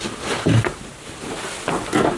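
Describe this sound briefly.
Footsteps climbing a staircase of wooden slab treads: a handful of separate knocks and thumps as each step lands.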